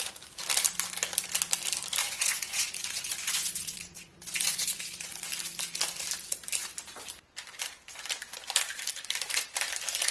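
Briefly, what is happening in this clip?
Baking paper crinkling and rustling as squares of it are folded and twisted around pieces of homemade chocolate toffee, in irregular bursts with a few brief pauses.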